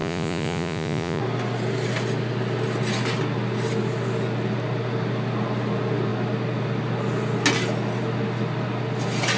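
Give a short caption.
Restaurant kitchen sounds: a steady low mechanical hum, with dishes and utensils clattering now and then.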